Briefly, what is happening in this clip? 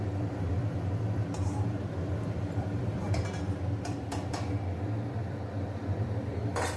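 A perforated steel ladle clinks and scrapes against a stainless steel kadai as bread slices are turned in frying oil. Sharp metallic clinks come at irregular moments over a steady low hum and the hiss of the frying.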